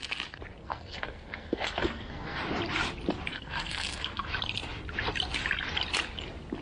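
River water scooped up by hand and dribbled into a plastic tray of dry groundbait, with irregular small splashes and drips as the mix is wetted.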